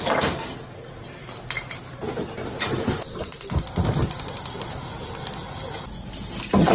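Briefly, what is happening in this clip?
Hands squelching and squeezing chunks of lamb with onion, egg and seasonings in a stainless steel bowl as the meat is mixed with its marinade, wet squishing with light scrapes against the bowl. Later a quick run of sharp clicks.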